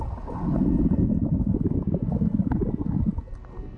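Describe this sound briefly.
Muffled underwater gurgling and churning of water from a swimmer's strokes, heard through a submerged action-camera microphone.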